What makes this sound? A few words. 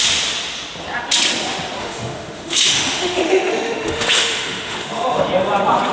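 cracks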